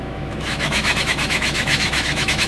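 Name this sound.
sandpaper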